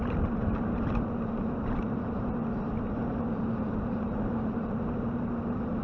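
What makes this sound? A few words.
excavator engine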